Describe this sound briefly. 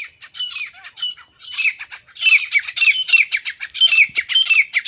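Grey francolin (desi teetar) calling.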